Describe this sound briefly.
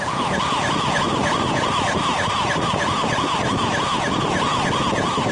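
Police siren blaring with a rapid warbling wail.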